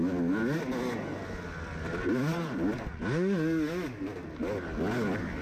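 Off-road racing motorcycle's engine revving up and down over and over as the throttle is worked hard, with brief drops between bursts.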